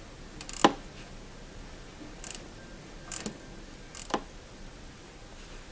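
Four short metallic clicks about a second apart as a 14mm wrench works loose the drain plug on a BCS two-wheel tractor's transmission housing.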